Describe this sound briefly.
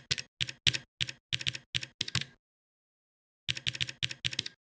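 Rapid typing on a computer keyboard: a continuous run of crisp keystroke clicks.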